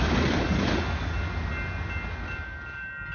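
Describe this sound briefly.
Amtrak passenger train's multi-chime locomotive horn sounding a horn show.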